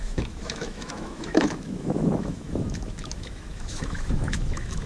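Kayak paddling: a double-bladed paddle dipping into calm water in uneven strokes, with splashes and drips off the blades and the odd light knock.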